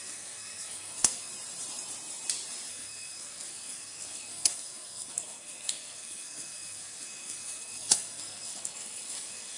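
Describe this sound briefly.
Automatic cotton swab making machine running.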